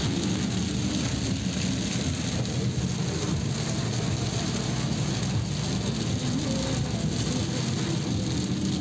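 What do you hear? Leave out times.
Heavy rain beating steadily on a car's windshield and roof, heard from inside the moving car over a low, steady rumble of engine and tyres on the wet road.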